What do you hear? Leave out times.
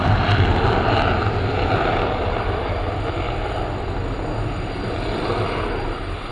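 F-16 Fighting Falcon's single jet engine running at high power as it takes off and climbs away.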